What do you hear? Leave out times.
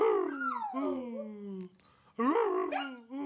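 Small dog howling: a run of drawn-out howls, each starting high and sliding down in pitch.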